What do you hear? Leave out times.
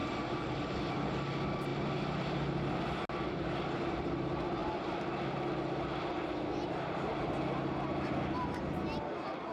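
Formation flypast of Gazelle helicopters and piston-engined propeller light aircraft: a steady drone of engines and rotor blades, with a high turbine whine that slowly falls in pitch.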